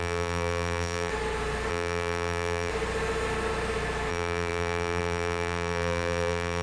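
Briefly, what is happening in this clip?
Forklift running and being manoeuvred, a steady whine that rises and falls in pitch as it moves, over a low rumble.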